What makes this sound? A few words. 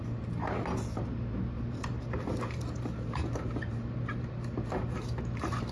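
film spool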